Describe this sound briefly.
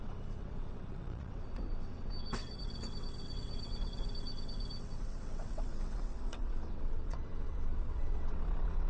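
SOR CN 10.5 bus.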